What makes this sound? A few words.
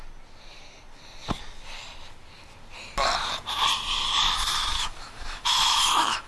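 person breathing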